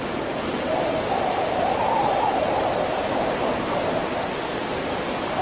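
Wind howling in gusts over a steady rushing hiss, the howl wavering up and down in pitch, swelling about half a second in and again near the end.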